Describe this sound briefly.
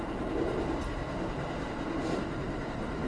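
Aoimori Railway electric train running at speed, heard from inside its rear cab.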